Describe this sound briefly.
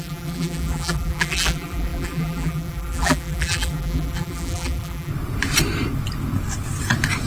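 Trading cards being handled and flicked through: about a dozen light, sharp clicks and snaps of card stock, some in quick pairs, over a near-silent room.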